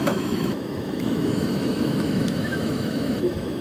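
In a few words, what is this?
camp stove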